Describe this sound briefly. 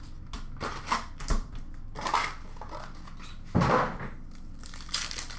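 Upper Deck hockey card retail box and its foil card packs being handled and torn open, an irregular crinkling and rustling of wrappers and cardboard.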